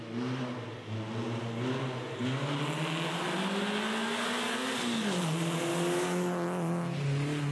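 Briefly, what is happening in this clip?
Renault Clio Sport rally car's four-cylinder engine revving hard, its pitch climbing and dropping again and again through gear changes and braking.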